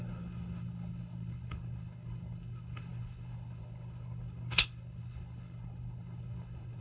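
Infinite Twin flipper folding knife flipped open: one sharp metallic snap near the end of the fifth second as the blade swings out and locks, after a couple of faint clicks.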